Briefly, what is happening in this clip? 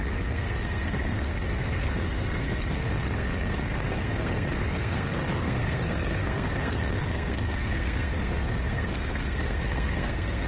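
Helicopter in flight: a loud, steady rumble of engine and rotor with a constant high whine over it.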